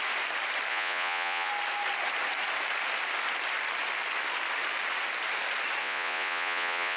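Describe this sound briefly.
Large arena audience applauding steadily.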